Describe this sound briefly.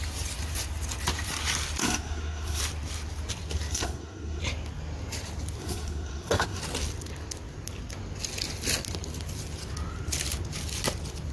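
Dry twigs and sticks being broken and laid by hand while kindling a wood fire: irregular sharp snaps and clicks, about ten over the stretch, with light rustling of dry leaves and kindling between them.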